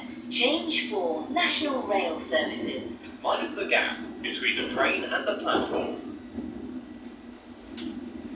Soundscapes > Urban
Recording inside the train at Blackfriars on District Line. Sounds of standard announcement including the iconic "Mind the gap" at the stop and in between station, sounds of doors opening and closing and ambiant sounds. Recorded on a Samsung A02 phone on May 9, 2025 ; at 10:16 a.m.
ambient, London-underground